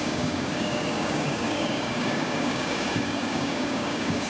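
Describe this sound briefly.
Hungarian MÁV-START passenger coaches rolling along a station platform: a steady rumble of wheels on rail.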